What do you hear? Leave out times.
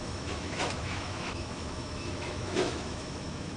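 Bakery kitchen work noise: a steady machine hum with irregular knocks and clatter scattered through it.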